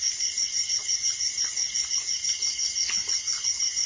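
Insects chirping in a steady, fast pulse of about six beats a second, with a few faint clicks of eating by hand.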